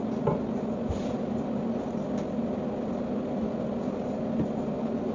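Rolling pin rolling shortcrust pastry on a floured stone worktop: soft, faint rubbing strokes over a steady low hum, with one light knock about half a second in.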